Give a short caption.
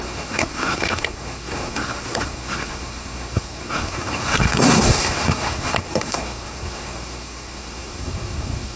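The breech of a Springfield Trapdoor Model 1884 rifle being worked by hand: a scattered series of sharp metallic clicks and clacks as it is reloaded.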